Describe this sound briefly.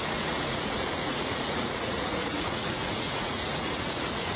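Floodwater rushing in a fast torrent through a narrow passage.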